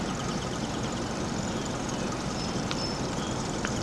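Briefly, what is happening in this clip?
A steady low engine rumble over open-air ambience.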